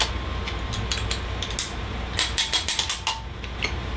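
Sharp metallic clicks from an Empire Resurrection Autococker paintball marker as its action is worked by hand: a few single clicks, then a quick run of about eight around the middle.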